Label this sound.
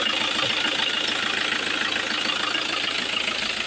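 car engine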